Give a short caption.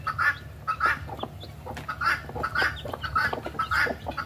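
Chickens in a backyard flock.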